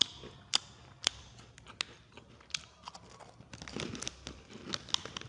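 Crispy chocolate snack cake being bitten and chewed, with scattered sharp crunches. From about three seconds in, denser crackling as the plastic wrapper is crinkled while a piece is pulled out.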